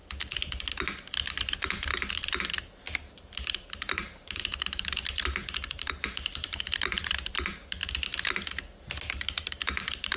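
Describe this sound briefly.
Fast, continuous typing on a custom Ikki68 R2 mechanical keyboard with Black Boba U4T tactile switches, an aluminium plate and ABS keycaps: a dense run of deep, muted keystroke clacks with short pauses.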